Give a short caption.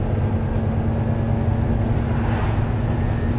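Alexander Dennis Enviro400MMC double-decker bus running on the road, heard from inside the passenger saloon.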